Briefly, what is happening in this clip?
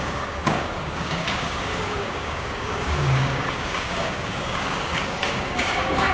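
Ice hockey play in a rink.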